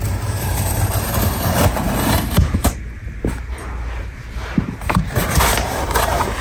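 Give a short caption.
Cardboard shipping box handled and opened by hand: cardboard rubbing and scraping, with a few sharp taps.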